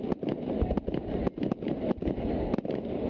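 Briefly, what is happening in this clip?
Aerial fireworks display.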